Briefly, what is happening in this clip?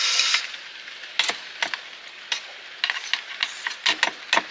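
Wooden chopsticks clicking and scraping against a small metal camping frying pan as scrambled egg and sausage is pushed out onto rice in a camping pot.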